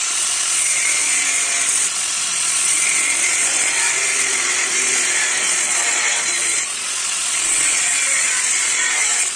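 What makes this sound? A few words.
angle grinder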